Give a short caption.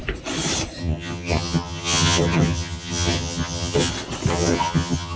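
Cane Corso dogs being petted at close range, shuffling about and breathing with irregular snuffles and rustling.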